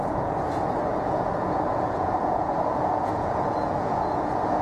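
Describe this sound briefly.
Tyne & Wear Metro train running steadily along the line, heard from inside the car: a continuous rumble of wheels on rail with a steady hum running through it.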